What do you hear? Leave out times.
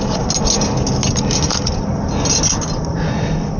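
Metal climbing gear on a climber's harness and rack (carabiners and protection) clinking and jingling in short, irregular bursts as the climber moves.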